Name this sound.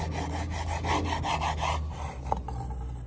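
kitchen knife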